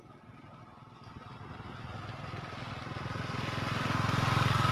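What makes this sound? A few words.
motor vehicle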